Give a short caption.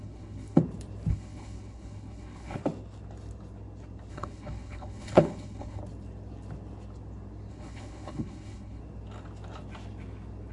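Hand wire stripper cutting and stripping insulation from trolling-motor power wires.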